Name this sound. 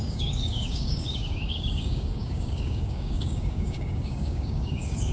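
bird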